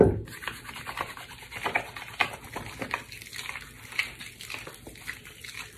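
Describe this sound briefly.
Soapy hands rubbing together, the lather squishing and crackling in a fast, uneven stream of small wet sounds.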